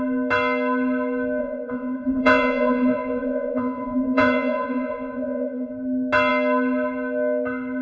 Rue de l'Église, Fontaine-Simon, France - Fontaine Simon - Église Notre Dame
Fontaine Simon (Eure et Loir)
Église Notre Dame
Volée manuelle